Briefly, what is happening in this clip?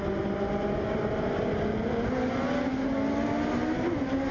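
Onboard sound of a Legend race car's motorcycle-derived engine under way on an oval.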